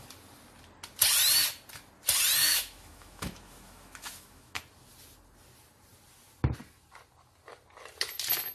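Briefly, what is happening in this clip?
Bench work on a partly dismantled Keyang ACT-100SN angle grinder: scattered clicks, taps and knocks of small metal parts and tools being handled, with small pieces clinking.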